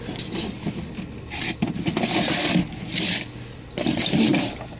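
A stack of comic books being handled and slid over other comics: paper rubbing and scraping in a few strokes, the loudest about halfway through.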